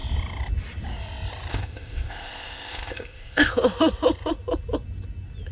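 Lion cubs calling: a few drawn-out mewing calls, then a quick run of short, louder calls starting about three and a half seconds in.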